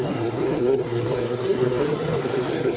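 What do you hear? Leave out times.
A JR Central 313 series electric train, coupled to a 211 series set, pulling out of the platform.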